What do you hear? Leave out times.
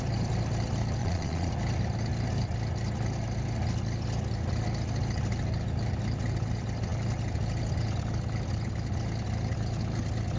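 Aircraft engine running steadily at low taxi power, a constant low drone heard from inside the cabin.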